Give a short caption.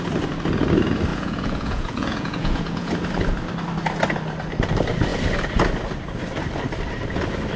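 Enduro dirt bike under way on a rough trail.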